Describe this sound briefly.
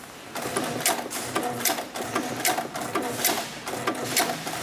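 Hightex 7700P double-needle decorative stitching machine sewing leather slowly.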